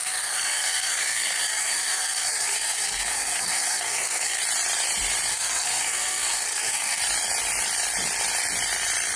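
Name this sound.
hair clippers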